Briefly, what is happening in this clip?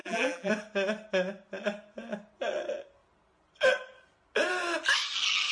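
A voice makes a quick, rhythmic run of short syllables.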